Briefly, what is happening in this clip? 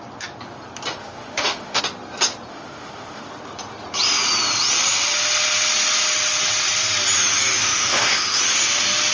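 A few light taps.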